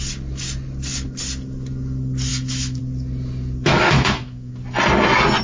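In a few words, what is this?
spray can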